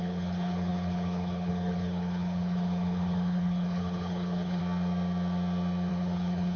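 Haas CNC mill running a cut: a steady spindle hum with fainter tones that come and go as the end mill works the metal under a flood-coolant spray, easing slightly near the end.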